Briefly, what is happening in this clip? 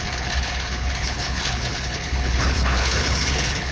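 Moving train heard from inside the carriage.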